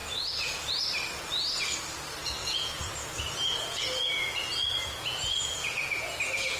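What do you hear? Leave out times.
Many songbirds singing over one another, a continuous chorus of quick chirps and trills.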